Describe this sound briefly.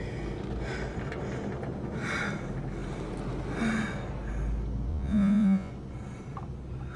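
A man gasping and breathing hard in mock fright.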